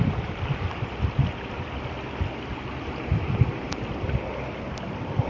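Shallow river water flowing and rippling in a steady hiss, with wind buffeting the microphone in irregular low rumbles, strongest near the start.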